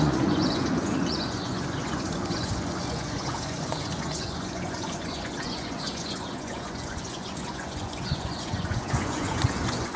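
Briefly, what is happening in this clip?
Outdoor ambience of steady trickling water.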